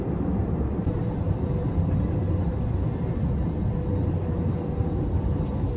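Jet airliner cabin noise from engines and airflow: a steady low rumble with a faint steady hum in it.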